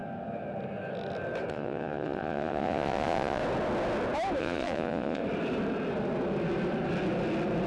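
Loud engine noise that swells about two and a half seconds in and then stays loud.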